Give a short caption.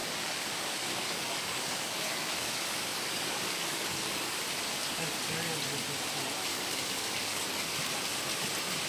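Steady rushing and splashing of a waterfall pouring into a rock gorge close by, an even hiss that does not let up.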